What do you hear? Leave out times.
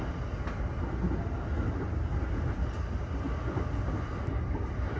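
JR East E231 series electric train running steadily, a continuous low rumble of wheels on rail.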